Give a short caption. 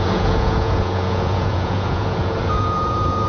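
Bobcat S185 skid steer's diesel engine running steadily under load while its snowblower attachment spins and throws snow, with a steady whine over the engine drone.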